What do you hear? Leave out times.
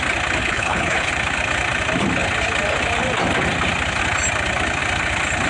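Diesel tractor engine idling steadily.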